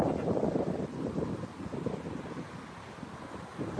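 Wind buffeting the phone's microphone: a low, unpitched rumble that eases off toward the end.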